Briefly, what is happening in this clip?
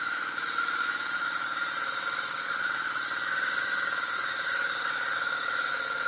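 Yamaha V Star 650 V-twin motorcycle engine idling steadily.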